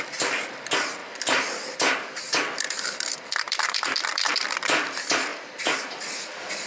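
Aerosol spray-paint can hissing in short repeated bursts, about two a second, as paint is sprayed onto a steel wheel rim.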